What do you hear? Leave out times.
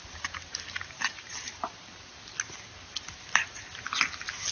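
Pug puppy licking and nibbling a sprinkle-covered treat on a stick, faint scattered wet clicks.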